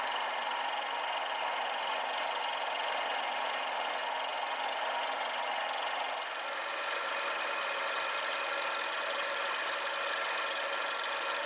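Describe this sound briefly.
Vertical milling machine running.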